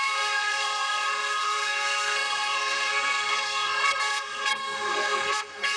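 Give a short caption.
Truck air horns blowing together in a steady, loud, sustained chord.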